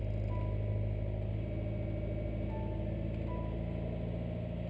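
Sailing yacht's inboard engine running steadily under way, with a few short high beeps over it.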